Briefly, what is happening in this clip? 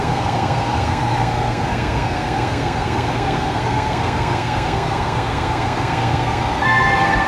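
Steady running noise inside a Breda P2550 light-rail car at speed: an even rumble of the wheels on the rails and the car's running gear, with a constant hum above it.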